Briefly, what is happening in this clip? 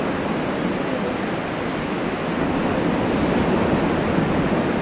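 Sea surf breaking and washing up a sandy beach.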